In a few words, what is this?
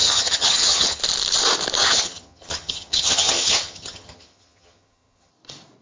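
card pack wrapper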